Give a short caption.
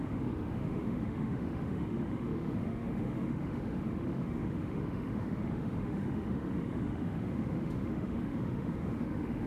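Cabin noise of an Airbus A319-132 in flight, heard from a window seat beside the wing: its IAE V2500 turbofan engine and the airflow past the fuselage make a deep, even rumble that holds steady throughout.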